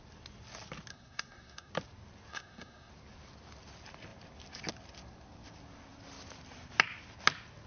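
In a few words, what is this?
machete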